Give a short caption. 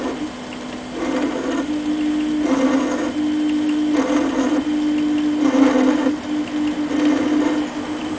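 Proxxon CNC mini lathe cutting grooves in a brass part: a steady motor hum.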